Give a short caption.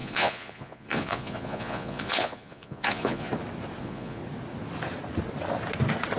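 Footsteps crunching through crusty snow.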